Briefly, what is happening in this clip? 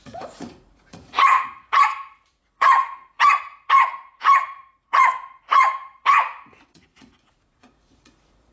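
Yorkshire terrier puppy barking at an opened food can in high, sharp yaps.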